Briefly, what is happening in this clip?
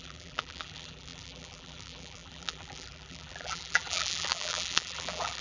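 Sliced onions and green chillies with chilli powder sizzling in oil in a wok, stirred and scraped with a wooden spatula.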